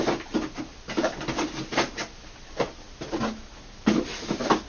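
Trading cards and their packaging being handled on a table: irregular light rustling, sliding and tapping, with a few sharper clicks near the end.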